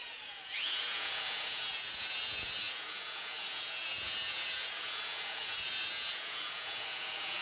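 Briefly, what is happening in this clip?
Angle grinder fitted with an 80-grit sanding disc, running at speed and sanding the inside of an ash bowl. The steady motor whine is overlaid by scratchy rubbing that comes and goes as the disc is pressed to the wood.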